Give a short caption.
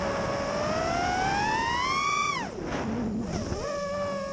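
5-inch FPV quadcopter's brushless motors whining, the pitch rising and falling with the throttle.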